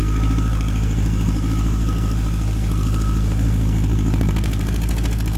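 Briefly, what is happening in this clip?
Yamaha FJR1300 inline-four idling steadily shortly after a cold start, through a modified 4-2 header into true dual Delkevic tri-oval mufflers with the baffles in.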